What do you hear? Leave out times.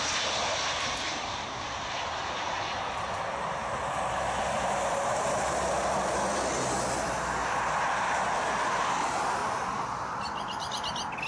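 Twin-engine widebody jet airliner on final approach, its engines giving a steady rushing noise with whining tones that slide down in pitch as it passes.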